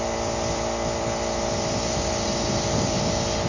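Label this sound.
airbrush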